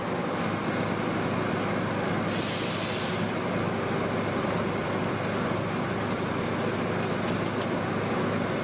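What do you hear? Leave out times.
Large coach bus idling close by: a steady engine hum and noise.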